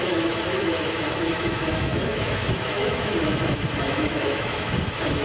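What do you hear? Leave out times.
Pyrolysis gas burning in a pyrolysis furnace at its pilot jets: a steady, loud combustion roar with a wavering low rumble, mixed with the running plant.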